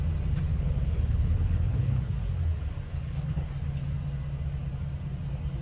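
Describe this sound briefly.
Alexander Dennis Enviro400 MMC double-decker bus on the move, heard from inside the cabin: a steady low engine and drivetrain rumble that swells and eases a few times, with a few light clicks and rattles.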